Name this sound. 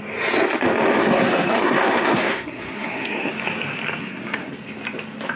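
noodle slurping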